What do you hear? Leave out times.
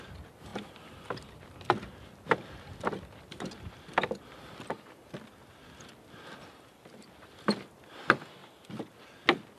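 Footsteps on a wooden boardwalk.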